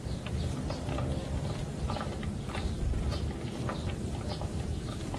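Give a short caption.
Eurasian tree sparrows pecking seed off a black plastic tray.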